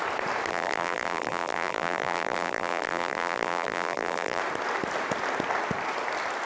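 Congregation applauding, with one close pair of hands clapping sharply and evenly about four times a second over the general applause. The applause dies away near the end.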